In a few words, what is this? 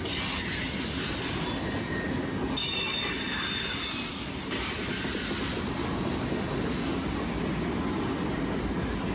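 freight train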